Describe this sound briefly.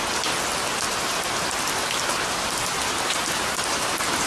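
Steady rain: an even hiss with scattered sharp ticks of single drops, and no thunder.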